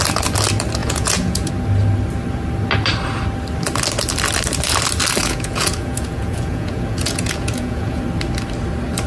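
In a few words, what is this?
wrapper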